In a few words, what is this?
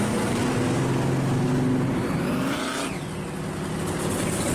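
car engine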